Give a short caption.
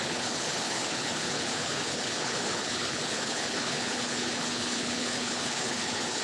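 Plastic injection moulding machine running.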